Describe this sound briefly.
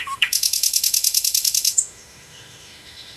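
A songbird singing in four repeated phrases, each a run of sharp chirps and quick sweeping notes that ends in a fast rattling trill, with short quiet gaps between the phrases.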